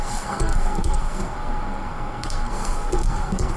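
Computer keyboard being typed on: a few irregular key clicks as a line of code is edited and run.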